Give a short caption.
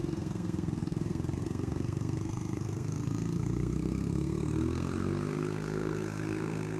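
Motor vehicles driving through a flooded street: engines running and tyres splashing through the standing water.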